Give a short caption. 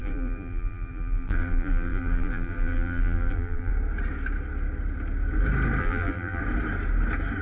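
ATV engine running as it rides a rough forest trail, with the throttle rising and falling.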